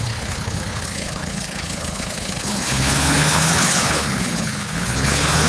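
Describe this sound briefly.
Off-road vehicle engines labouring through deep mud.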